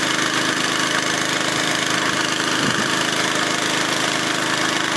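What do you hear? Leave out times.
Engine of a crop-spraying rig, a Honda motor pump carried on an Agria 1900 walking tractor, running steadily at constant speed while pumping spray out to the hose.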